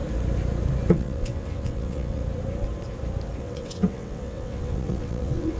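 A few light clicks and taps from coloured pencils being handled and set down on a wooden desk, over a faint steady hum.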